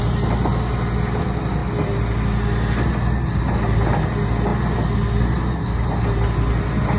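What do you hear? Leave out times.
Komatsu crawler excavator's diesel engine running steadily while it digs. The engine note dips and picks up again a couple of times, with occasional knocks from the working machine.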